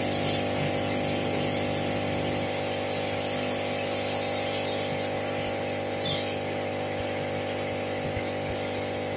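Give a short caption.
Steady low hum from aquarium aeration: an air pump driving a sponge filter, with faint bubbling and a few light ticks.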